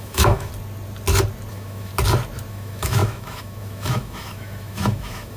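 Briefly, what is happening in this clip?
Water boiling in a pot with a hiss.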